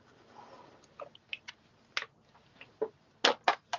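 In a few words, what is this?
crayon tin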